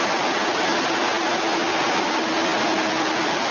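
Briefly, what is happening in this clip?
Water discharging through a concrete dam's gates and falling down the dam face: a loud, steady rush.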